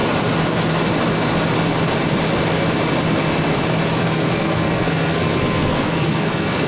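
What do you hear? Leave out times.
John Deere WTS 9680 combine harvester running with its unloading auger turning, emptying the grain tank as grain pours from the spout.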